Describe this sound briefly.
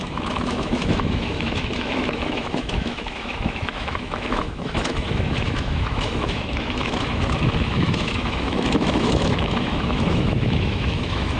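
Mountain bike rolling fast down a dry dirt singletrack: steady tyre noise over dirt and leaf litter, with the bike rattling and knocking over bumps now and then, under heavy wind rush on the microphone.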